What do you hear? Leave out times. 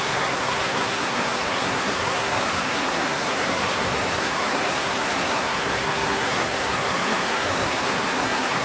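Mountain valley stream rushing steadily, an even, unbroken sound of running water.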